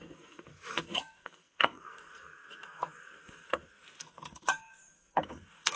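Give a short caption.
Metal cookware of a Trangia stove set being handled: repeated clinks and knocks.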